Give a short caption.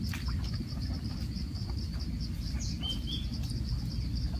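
Insects chirring steadily in a fast, high pulsing trill.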